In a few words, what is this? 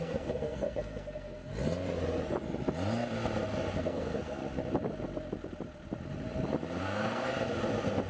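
car exhaust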